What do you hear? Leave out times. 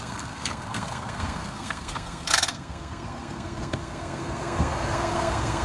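A Honda Accord sedan rolling up slowly on wet pavement and stopping, its engine running low and steady.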